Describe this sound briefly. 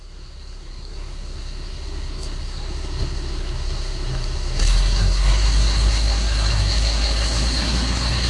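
Volvo BM 2250 tractor's diesel engine running.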